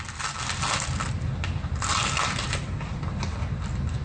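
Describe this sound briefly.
Thin clear plastic mold crinkling and crackling as a hardened crystal-bead shape is pressed and peeled out of it, with a few sharp clicks.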